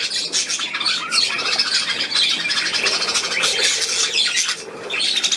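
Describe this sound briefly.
A flock of budgerigars chattering and squawking, many birds at once in a dense, unbroken warble of rapid high calls.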